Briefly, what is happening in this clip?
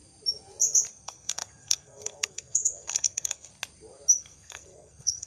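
Scissors snipping and a foil seed packet crinkling as it is cut open, in a run of short sharp clicks. Short, high bird chirps come in the background a few times.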